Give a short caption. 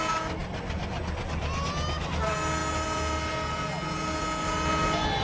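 Locomotive horn sounding two long blasts, a chord of several steady tones, over the low rumble of the train. Short wavering baby cries come in between the blasts.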